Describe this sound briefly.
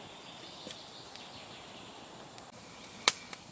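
Campfire crackling.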